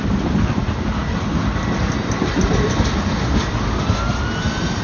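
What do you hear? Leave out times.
Amtrak Superliner passenger cars rolling past with a steady rumble of wheels on rail.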